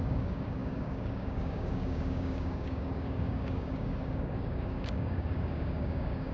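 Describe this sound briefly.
Steady low rumble with a constant hum from the container ship Hyundai Integral's machinery as it moves slowly under way.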